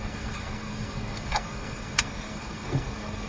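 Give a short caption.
A few sharp, scattered metal clicks of small bolts and an Allen key being worked into the mainboard's mounting points, over a steady low hum.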